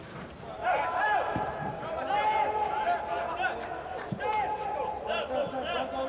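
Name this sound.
soccer ball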